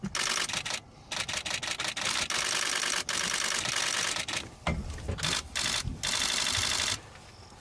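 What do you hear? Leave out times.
Camera shutters firing in rapid continuous bursts from several photographers' cameras in high-speed burst mode.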